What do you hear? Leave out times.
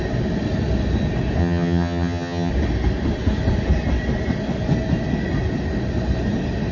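Freight train tank cars rolling past: a steady rumble of steel wheels on the rails.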